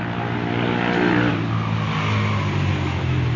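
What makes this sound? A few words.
passing vehicle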